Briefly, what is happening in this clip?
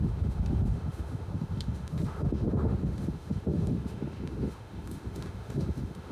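A man and a Doberman walking on a concrete driveway: his footsteps and the dog's nails clicking on the concrete, a steady scatter of light ticks.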